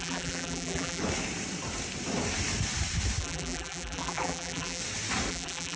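Marinated carne asada steaks sizzling on the hot grates of a gas grill as they are turned over with tongs, with about five brief louder moments as steaks are flipped.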